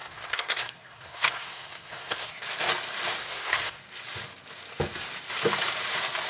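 Thin plastic grocery bags and clear produce bags crinkling and rustling in irregular bursts as groceries are lifted out and handled, with a soft knock about four and a half seconds in.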